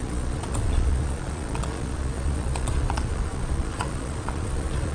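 Computer mouse clicks, about seven sharp clicks at irregular intervals, over a low steady hum.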